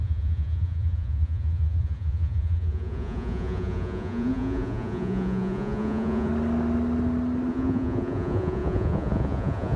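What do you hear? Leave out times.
Maserati GranTurismo's V8 heard from inside the cabin, accelerating hard with the pitch climbing and dropping back at several gear changes.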